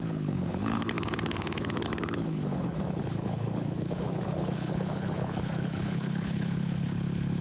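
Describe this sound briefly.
Yamaha Jupiter MX 135 single-cylinder four-stroke motorcycle engine running on the move.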